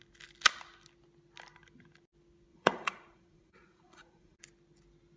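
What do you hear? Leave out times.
Nikon FM2n film SLR being handled as its lens is turned and film is loaded: scattered sharp mechanical clicks and snaps.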